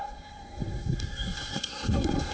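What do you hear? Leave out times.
Two high, held whooping cries.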